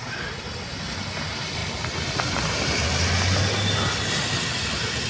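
Solaris Urbino city bus driving past close by on a wet, slushy road. The hiss of its tyres and its engine grow louder to a peak about two and a half to three and a half seconds in, then ease as it pulls away.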